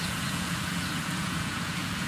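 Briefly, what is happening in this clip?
Yanmar YH850 combine harvester's diesel engine running steadily as it harvests rice, a constant low hum that fades slightly as the machine moves away.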